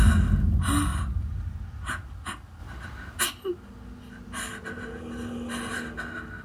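A deep boom that hits at once and fades over about three seconds, followed by scattered breathy gasps and a faint low drone, an eerie effect laid into the narration.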